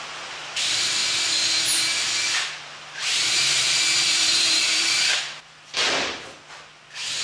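Cordless drill running in three bursts of about two seconds each, driving screws into cedar roof trim, with a short knock between the second and third.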